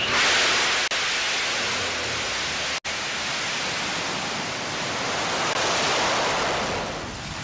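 New Shepard rocket's single BE-3 engine firing at liftoff: a loud, even rushing noise that swells in the first half-second, with a split-second dropout about two and a half seconds in.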